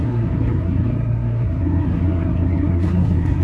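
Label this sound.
boat engine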